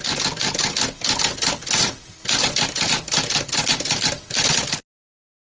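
Typewriter keys typing in a rapid run of clicks, with a short pause about two seconds in, stopping abruptly about four and a half seconds in.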